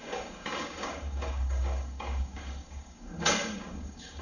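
A series of knocks and clunks, like parts or tools being handled, over a low rumble that swells in the middle, with one sharp, louder knock about three and a half seconds in.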